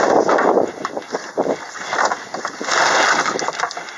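Irregular rustling and scraping as a loose truck wiring harness in corrugated plastic loom is handled and shifted on wooden boards, loudest in the first second and again near the end, with some wind on the microphone.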